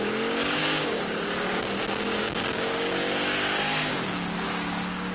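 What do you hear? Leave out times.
Car engine accelerating hard at full throttle, its pitch climbing through the gears.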